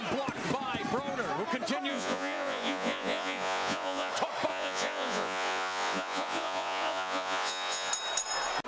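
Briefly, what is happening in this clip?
Boxing arena sound: many voices from the crowd and ringside, with sharp smacks of gloved punches landing again and again.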